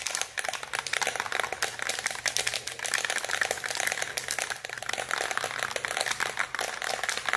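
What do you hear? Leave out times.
Aerosol spray paint can being shaken hard, its mixing ball rattling in a fast, dense clatter.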